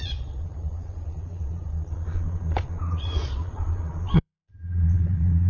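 Steady high-pitched insect drone over a low rumble, with a few faint short chirps. The sound cuts out for a moment about three-quarters of the way through, then resumes with the rumble louder.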